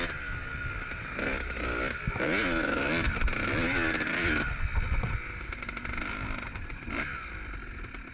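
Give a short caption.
Kawasaki KX250 dirt bike engine under riding load, revs climbing and falling back again and again as the throttle is rolled on and off.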